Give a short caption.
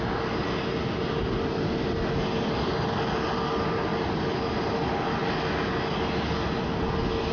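Jet engines of an Airbus A321neo airliner running during landing and runway roll-out.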